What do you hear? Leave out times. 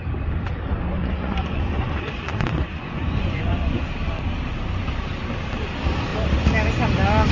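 Engine and road noise of an open-sided 4x4 tour truck driving over a rough dirt track, heard from the passenger benches.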